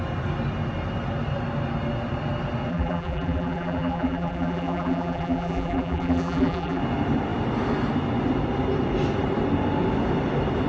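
Seoul Subway Line 1 train running through a tunnel, heard from inside the car: a steady rumble of wheels on rails with a faint steady whine and a few light rattles, gradually getting louder.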